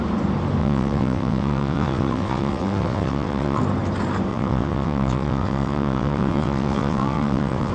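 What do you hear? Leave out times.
Powerboat engines running at speed over the rush of spray and wind.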